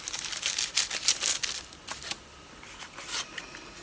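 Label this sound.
plastic packaging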